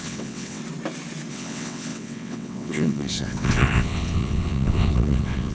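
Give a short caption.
Clicks, knocks and rustling of gloved hands handling and trimming greasy stern-gland packing rope, with louder spells of handling noise and a steady low hum underneath.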